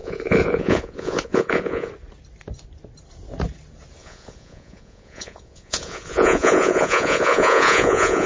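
Hard plastic scraps knocking and scraping together as they are handled. About two-thirds of the way in, a garden hose spray nozzle opens suddenly, and a loud, steady hiss of water sprays onto the pile of plastic.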